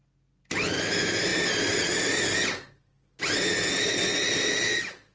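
Electric mini food chopper run in short pulses, chopping red chillies, onion and garlic: its motor whirs up to speed and runs down again twice, about two seconds each time, and starts a third burst near the end.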